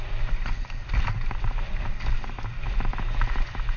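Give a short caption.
Orange Alpine 160 full-suspension mountain bike on a fast downhill run: wind buffeting the helmet-mounted microphone in a steady low rumble, over the noise of tyres rolling on gravel and dirt, with frequent irregular knocks and rattles from the bike over rough ground.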